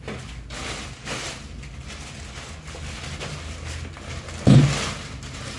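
Clear plastic packaging bag rustling and crinkling as a hoodie is handled and pulled out of it. A single loud thump comes about four and a half seconds in.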